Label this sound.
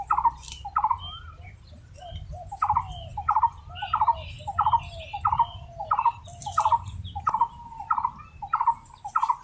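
bird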